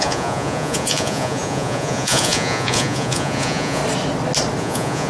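Scattered sharp clicks and taps of parts being handled and fitted on a scoped rifle, with two louder clicks, one a little under two and a half seconds in and one about four and a half seconds in.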